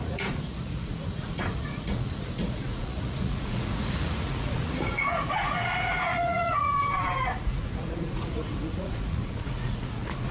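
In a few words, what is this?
rooster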